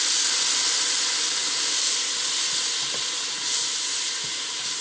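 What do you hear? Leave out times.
White wine hitting a hot pot of butter-toasted rice and onions, sizzling loudly as it deglazes and steams off, while a wooden spoon stirs with a few light knocks against the pot.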